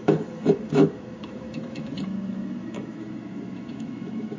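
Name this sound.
plastic parts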